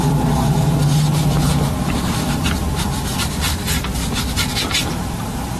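Flat watercolor brush dabbing and stroking on paper: a faint scratchy brushing, with a few short soft ticks in the middle.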